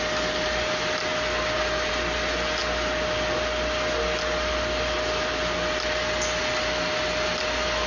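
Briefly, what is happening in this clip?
Pet grooming dryer (high-velocity blower) running steadily as its hose nozzle blows air through a wet short-haired cat's coat: a constant rush of air with a steady whine.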